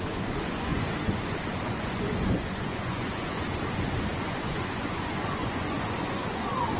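Heavy rain pouring steadily in strong, gusty wind. Gusts buffet the microphone with low rumbles, most often near the end.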